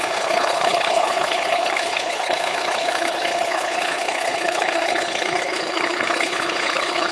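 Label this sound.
outboard motor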